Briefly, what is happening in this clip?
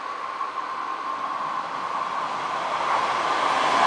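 Marine Liner electric multiple-unit train passing through the station at speed.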